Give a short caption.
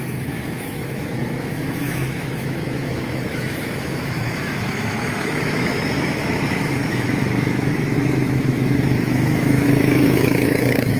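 A Primajasa intercity bus's diesel engine running as the bus drives past at close range, mixed with motorcycle engines in the same traffic.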